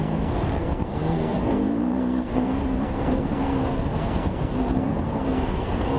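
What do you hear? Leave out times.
Motocross bike engine at full ride, revving hard and shifting through the gears, its pitch climbing and dropping again and again as the throttle opens and closes.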